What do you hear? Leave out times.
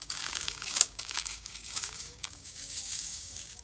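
Stone pestle pounding red chilies, garlic and salt in a stone mortar.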